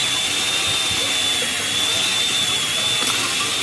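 Worx WG368E 40V cordless electric chainsaw running with a steady high whine, its pitch wavering slightly.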